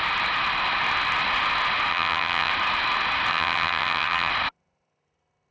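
Loud, steady static-like hiss, cutting off abruptly about four and a half seconds in, followed by silence.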